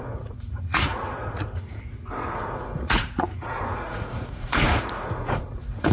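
Four hard strikes of a Fiskars axe biting into a willow round, spaced about one and a half to two seconds apart, chopping around a second axe stuck in the wood to free it.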